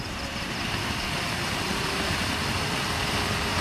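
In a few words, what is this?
firework fountain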